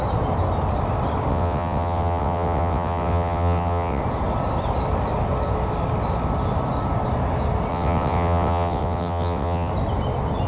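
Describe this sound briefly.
Steady rumble of distant jet aircraft engines with a faint constant hum, and birds chirping in two short spells.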